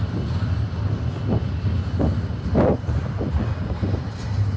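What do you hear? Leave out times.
Double-stack container train of BNSF well cars rolling past: a loud, steady rumble of wheels on rail.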